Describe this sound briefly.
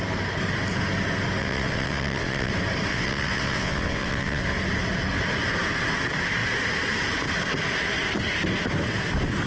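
Steady drone of a jump plane's engine and propellers heard from inside the cabin, mixed with wind rushing in through the open door.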